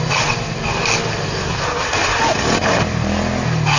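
Small motorcycle engine running at low, steady revs, with a few short bursts of noise over it.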